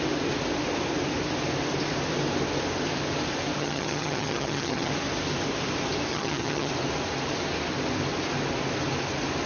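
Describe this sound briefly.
Heavy tropical downpour falling steadily, a dense, even hiss of rain that holds at the same level throughout.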